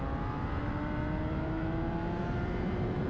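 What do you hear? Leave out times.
2009 Honda CBR600RR's inline-four engine running at speed under a steady low wind rush.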